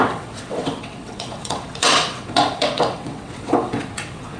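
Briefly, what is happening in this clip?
Lego bricks being pressed onto a small plastic model and handled against a wooden tabletop.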